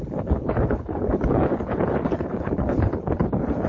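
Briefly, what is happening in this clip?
Wind buffeting the microphone, with footsteps knocking on the wooden boards of a jetty.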